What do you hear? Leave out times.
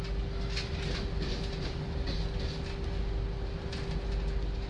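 Running noise of a regional passenger train heard from inside the carriage: a steady low rumble of wheels on rail with scattered clicks from the track, and a steady whine.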